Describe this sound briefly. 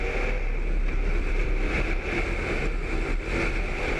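Street stock race car's engine running hard at racing speed, heard from inside the car, its pitch rising and falling with the throttle through the turns.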